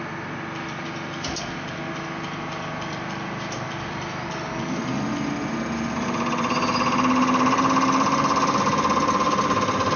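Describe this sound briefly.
CR926 common rail test bench running with a steady mechanical hum.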